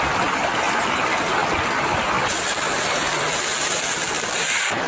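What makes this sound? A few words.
wok frying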